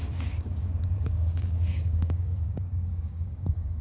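Steady low rumble of motor traffic from a nearby road, with a few faint ticks and knocks and two brief rustling hisses in the first two seconds.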